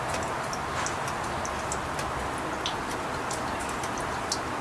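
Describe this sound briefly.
Steady rain falling: a constant hiss with irregular sharp taps of drops striking nearby surfaces.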